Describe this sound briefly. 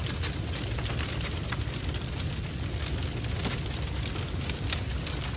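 Burning wood fire: a steady low rumble of the blaze with frequent sharp crackles and spitting pops from the burning wood.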